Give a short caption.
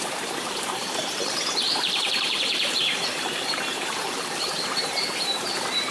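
Nature-sounds background track: small birds chirping over a steady trickle of running water.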